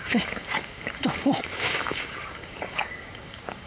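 Hand digging and scraping in loose, damp soil at a burrow, with a few short low-pitched calls, two of them close together a little over a second in.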